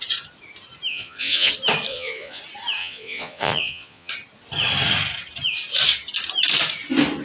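HB pencil scratching on drawing paper in repeated strokes along a set square's edge as a cube's outline is thickened, the strokes loudest in the second half. Behind it a bird chirps over and over, a short high call about once a second.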